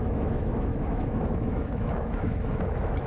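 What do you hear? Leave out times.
Wind rushing over the microphone of a camera riding with a racing bicycle at speed, a steady rumble with a constant hum underneath.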